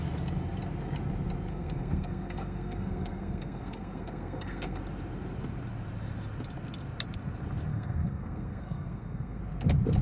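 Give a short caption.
Engine and road noise of a moving car heard from inside the cabin, a steady low rumble.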